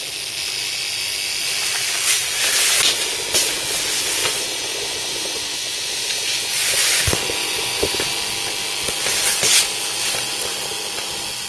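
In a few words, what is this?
room tone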